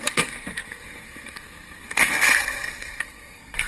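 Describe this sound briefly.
Skateboard wheels rolling over concrete, broken by repeated sharp clacks and slaps of boards striking the ground.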